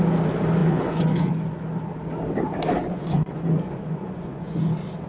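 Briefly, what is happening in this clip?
A Jeep driving slowly over a rough dirt track.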